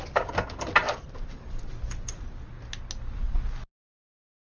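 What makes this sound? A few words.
clicks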